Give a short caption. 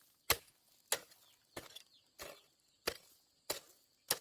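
Hoe blade chopping into dry soil and weed roots, one sharp strike at a time.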